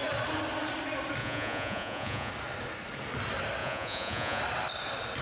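Basketball game sounds in a gym: the ball bouncing on the court and sneakers squeaking in many short, high chirps, with players' voices calling out.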